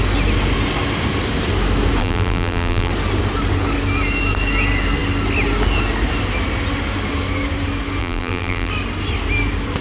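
Railway station ambience after a train has passed: a steady low rumble, scattered short chirps of small birds, and a single sharp click about four and a half seconds in.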